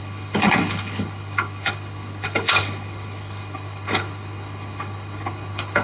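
BSR Monarch autochanger running its end-of-record cycle: a series of mechanical clicks and clunks as the tonearm lifts off the single and swings back to its rest, the loudest click about two and a half seconds in. A steady low hum runs underneath.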